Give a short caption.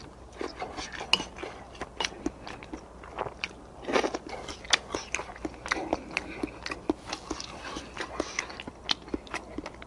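Close-miked eating: a man chewing spoonfuls of rice and soup with many small wet smacks and clicks, and a few louder slurps from the spoon.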